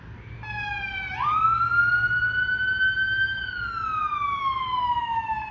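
Emergency vehicle siren sounding one slow wail: it starts about half a second in, jumps up sharply, climbs slowly, then falls away and stops about five and a half seconds in.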